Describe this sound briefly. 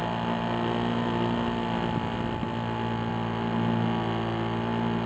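RC model airplane's motor and spinning propeller, heard close up from the onboard camera, humming at a steady pitch.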